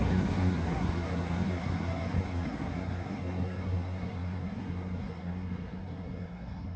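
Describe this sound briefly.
Train running along the line: a steady low rumble with a faint steady hum.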